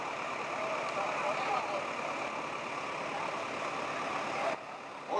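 Steady engine noise mixed with the chatter of many voices, which breaks off suddenly about four and a half seconds in; a voice starts speaking just before the end.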